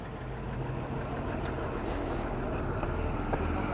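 Motorcycle engine running at low, steady revs while riding slowly, with road and wind noise over it.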